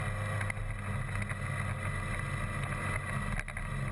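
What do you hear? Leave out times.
A vehicle driving on a rough dirt and gravel track, heard through a camera mounted on it: steady engine and rolling road noise, with a deep, continuous rumble.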